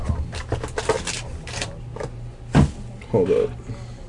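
Sealed trading-card boxes being handled: rustling and light clicks of cardboard and wrapping, with one sharp knock a little before three seconds in.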